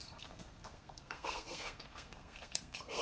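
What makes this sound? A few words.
eating noodles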